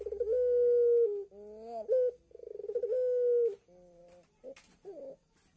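A caged puter pelung dove (a domestic Barbary dove) calling loudly: a quick rolling stutter that runs into a long, steady coo, then a short rising note and the same stutter and long coo again, with softer calls after about four seconds. This is the rolling call that is known as its "laugh".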